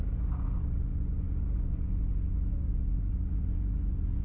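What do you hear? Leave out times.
Turbocharged 2.34-litre Duratec four-cylinder of a Mazda RX-8 running at low speed, a steady low drone heard from inside the car as it creeps along.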